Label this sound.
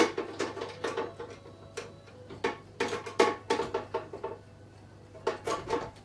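winch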